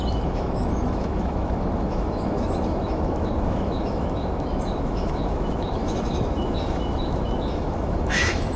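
Great tits and other small tits giving short, high-pitched call notes scattered throughout, with one short harsh burst about eight and a half seconds in, over a steady low background rumble.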